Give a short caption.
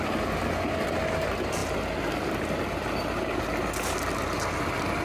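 John Deere 8285R tractor's six-cylinder diesel engine running steadily as the tractor drives slowly across a gravel yard.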